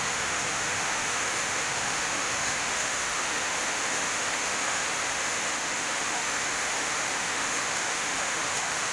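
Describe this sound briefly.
Steady heavy rain falling on garden plants and foliage: an even, unbroken hiss.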